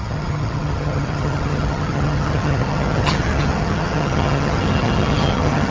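Bus engine and road noise heard from inside the cabin while driving: a steady low drone that grows somewhat louder over the first few seconds. A brief sharp tick about three seconds in.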